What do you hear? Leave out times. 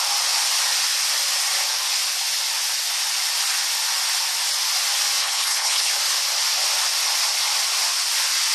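Handheld shower head spraying a steady hiss of water onto a crocodilian's back and the tiled floor.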